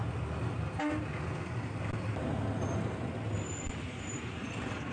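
Bus engine running steadily, heard from inside the moving bus, with one short, loud vehicle horn toot about a second in.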